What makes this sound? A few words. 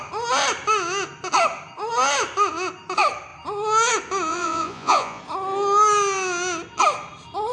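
baby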